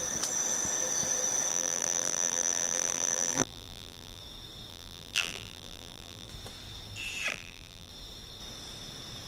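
Rainforest insects buzzing in several steady high-pitched tones. The sound is loud at first and drops suddenly to a quieter level about three seconds in. Two brief sharp sounds come about five and seven seconds in.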